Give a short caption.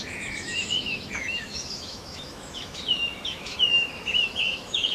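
Small songbirds chirping and singing, many short high notes overlapping one another.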